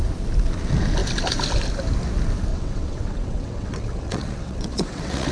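Wind buffeting the microphone as a low rumble, with a hooked crucian carp splashing at the water's surface about a second in and a few light clicks near the end.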